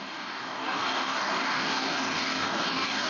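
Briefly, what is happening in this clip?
Large four-engine turbofan jet transport passing low on approach.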